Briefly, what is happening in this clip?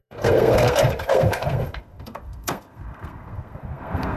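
Hand tools working on the axle nut and its cotter pin at a car's rear wheel hub.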